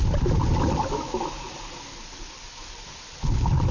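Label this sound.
scuba bubbles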